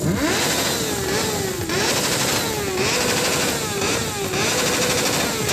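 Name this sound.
motorcycle engine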